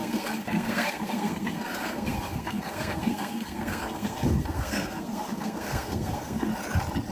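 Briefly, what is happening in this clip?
Hand-milking of a cow into a plastic bucket.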